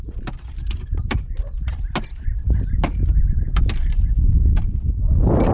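Sharp knocks or clicks at irregular spacing, about two a second, over a low rumble that grows louder. Near the end a loud burst of noise joins in.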